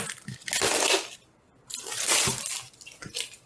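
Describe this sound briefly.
A power supply's cardboard packaging being cut and torn open: after a few light clicks, a run of short tearing and scraping bursts as the seal tape is cut and the box is opened.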